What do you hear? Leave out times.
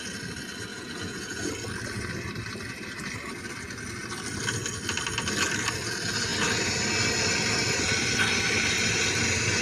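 Water running from a just-opened valve on newly plumbed PEX lines.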